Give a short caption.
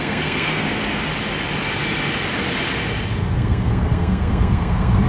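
Open-top double-decker bus engines and passing road traffic.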